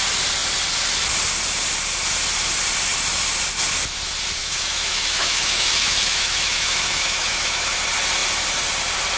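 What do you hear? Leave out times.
LNER K4 class 2-6-0 steam locomotive, stationary, blowing off steam.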